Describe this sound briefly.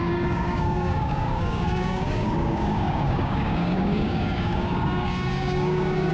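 Several drift cars sliding through a corner one after another, their engines revving up and down over each other with tyres squealing.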